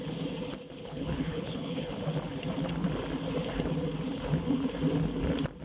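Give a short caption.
Wind rush and tyre noise on rough asphalt from a bicycle moving at speed.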